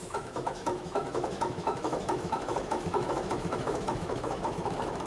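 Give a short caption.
Historic diesel engine being air-started.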